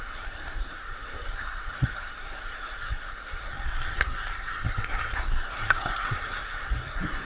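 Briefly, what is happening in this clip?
River water rushing, with low buffeting that comes and goes.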